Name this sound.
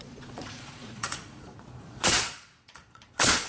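hammer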